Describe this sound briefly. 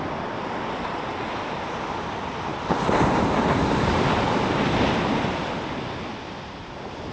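Pacific Ocean surf breaking and washing up a sand beach.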